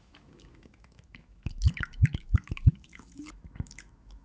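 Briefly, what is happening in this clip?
Close-miked eating sounds.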